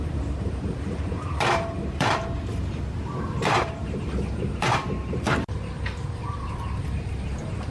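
A cleaver smashing whole garlic cloves against a wooden chopping board: five sharp whacks over about four seconds, the first two close together, and one faint knock near the end.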